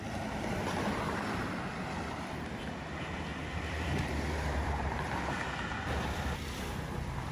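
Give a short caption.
Highway traffic with large diesel buses going by: engine rumble and tyre noise that swell several times as buses pass close.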